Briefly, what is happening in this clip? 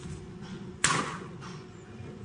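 Hands wrapping black insulating tape round a twisted wire joint and handling the stiff wires: light rustling and clicking.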